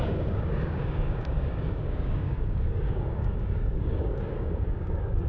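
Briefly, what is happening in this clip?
Jet airliner taking off, its engine noise sustained throughout.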